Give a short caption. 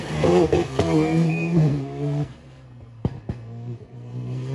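Rally cars' engines revving hard through a hairpin one after another, the pitch climbing and dropping with each gear change as they brake, turn and accelerate away.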